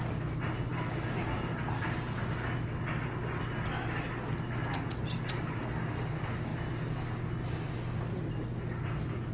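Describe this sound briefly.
Steady low hum of room noise, with a few light clicks and brief rustles over it.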